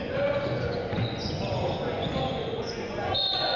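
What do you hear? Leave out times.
Basketball game in a large gym, echoing: the ball bounces on the hardwood floor, short high squeaks come and go, and voices of players and spectators call out throughout.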